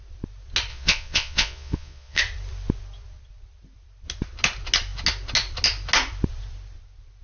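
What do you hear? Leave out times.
Small metal parts of a milling-machine power-feed joystick clicking and clinking against each other and the bench as they are handled and fitted together during reassembly. The taps come in several quick clusters.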